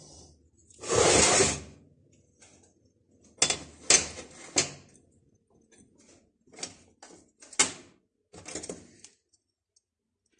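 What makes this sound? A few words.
hammer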